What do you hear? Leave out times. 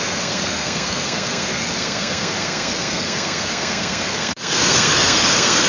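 Steady roar of river water pouring over a concrete weir.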